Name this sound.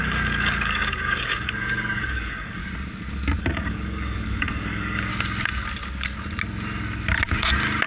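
ATV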